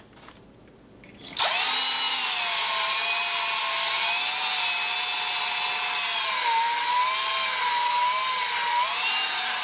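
Electric drill boring a hole into a solid brass bullet. After a couple of quiet seconds with a few small handling clicks, it starts about a second in and runs steadily with a loud whine that wavers up and down in pitch.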